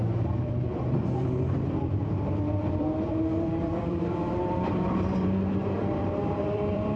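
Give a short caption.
Enshu Railway 30-series electric train's nose-suspended traction motors and gearing whining as the train accelerates. Several tones rise steadily in pitch over the rumble of the running gear.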